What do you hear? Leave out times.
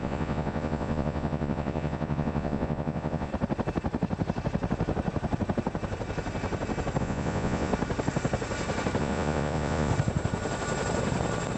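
CH-47 Chinook tandem-rotor helicopter coming in to land and settling into a low hover: a fast, steady beat of rotor blades with a thin high turbine whine over it.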